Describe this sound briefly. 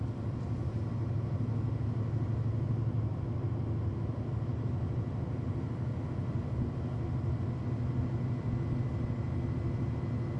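On-board sound of a NABI 40-foot transit bus's Cummins ISL9 straight-six diesel engine running with a steady low drone.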